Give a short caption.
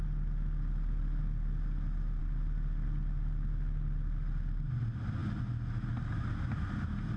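Rotax 912UL four-cylinder four-stroke engine and propeller of a Drifter ultralight running steadily in flight.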